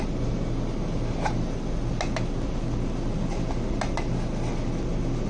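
Push switch on a battery-powered LED puck light clicking as its face is pressed, four times, mostly as quick double clicks of press and release; each press steps the light to another colour.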